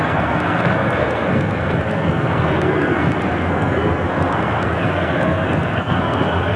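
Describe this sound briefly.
Large football-stadium crowd making steady, dense noise throughout, with faint wavering chanting from the stands.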